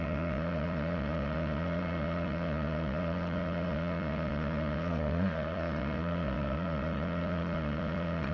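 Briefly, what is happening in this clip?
Yamaha EF2000iS inverter generator engine running steadily.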